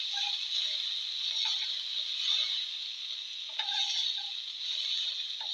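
Tomato pieces sautéing in hot oil in a frying pan, with a steady sizzle, while a spatula stirs them and scrapes across the pan about once a second.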